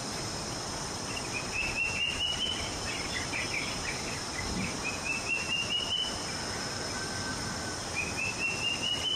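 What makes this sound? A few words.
bird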